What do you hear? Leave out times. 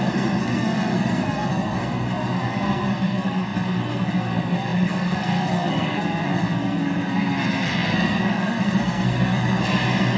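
Engines of Pro Modified side-by-side UTV race cars running hard on a dirt short-course track, a steady drone whose pitch rises and falls a few times as drivers get on and off the throttle through corners.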